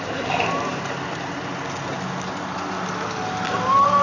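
Outdoor street ambience: steady traffic rumble and wind noise, with a couple of held tones swelling up near the end.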